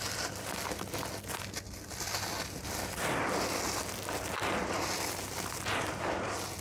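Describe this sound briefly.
Hands crumbling and sifting dry red clay powder and lumps.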